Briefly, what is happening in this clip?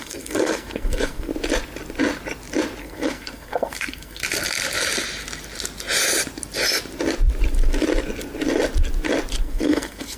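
Close-miked chewing and crunching of a breaded, deep-fried chicken drumstick: a steady run of crisp crunches as the coating is chewed, with a few louder bites into the crust.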